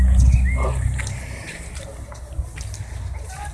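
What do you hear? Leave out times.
Outdoor ambience.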